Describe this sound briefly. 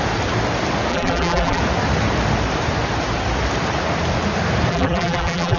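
Steady rushing noise of flash floodwater flowing through streets, with a low rumble underneath.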